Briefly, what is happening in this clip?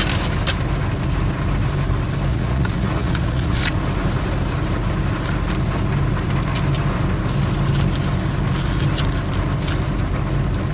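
Hands handling a phone screen protector and its paper packaging, crinkling and scraping in spells, over a steady low rumble.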